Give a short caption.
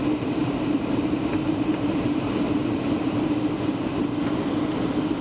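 Boeing 757 airliner cabin noise in flight: the steady drone of the jet engines and rushing airflow, a strong low hum under an even hiss, unchanging throughout.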